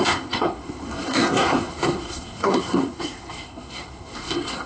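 A motorcycle's chrome exhaust pipe being worked into place at the engine's exhaust port: about half a dozen sharp metal clinks and knocks over the first three seconds, quieter after.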